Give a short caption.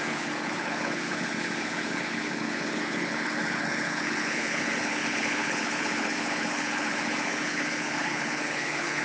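John Deere 50 kW generator's engine running at a steady speed, with a constant hum that does not change in pitch.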